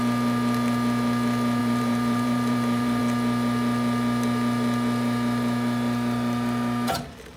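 Rocket Boxer espresso machine's rotary pump running with a steady hum while pulling a double shot of espresso. About seven seconds in it cuts off with a short click as the programmed 2-ounce volumetric dose ends.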